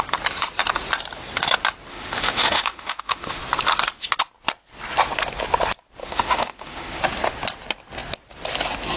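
Plastic housing of a Utilitech 24-hour light timer being handled and its top cover pressed back into place: an irregular run of small plastic clicks and scrapes.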